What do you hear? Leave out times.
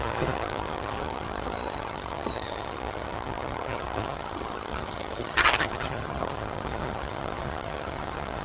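River water rippling and lapping around a moving canoe, with wind buffeting the microphone a couple of times.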